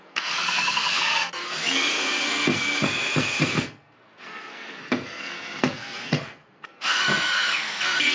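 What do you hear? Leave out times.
Power drill run in repeated bursts.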